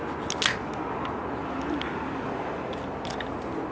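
Light handling noise: a few soft clicks and rustles over a steady background hiss, the loudest about half a second in.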